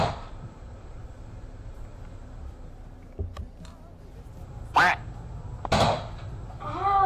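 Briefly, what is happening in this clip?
Two pairs of short, sharp sounds.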